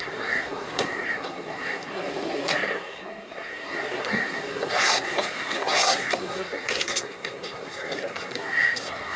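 A heavy knife scraping and cutting through a large red fish behind the head, rasping against scales and bone on a wooden chopping block, with several sharp knocks of the blade.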